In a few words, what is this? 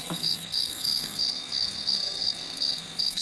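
train, cricket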